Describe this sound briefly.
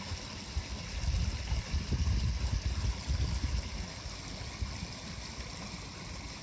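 Water spilling over a small stone weir into a pool: a steady rushing and gushing, with bouts of low rumbling at times.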